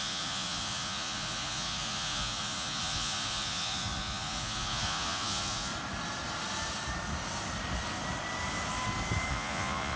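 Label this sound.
helicopter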